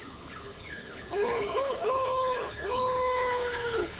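A pitched animal call: a run of short rising-and-falling notes, then one long held note that sinks slightly in pitch.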